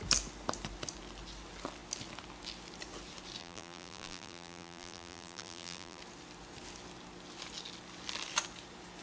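Grape-Nuts cereal being stirred into a thick cream ice cream base in a bowl: scattered light clicks and soft squishing at an uneven pace, with a sharper click about half a second in and another near the end.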